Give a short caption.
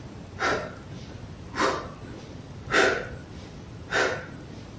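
A woman breathing out in short, audible puffs, one with each abdominal crunch.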